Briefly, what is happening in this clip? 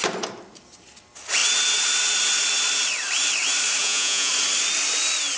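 Cordless drill turning a cutting tool in the servo bore of a Ford 5R55-series transmission case.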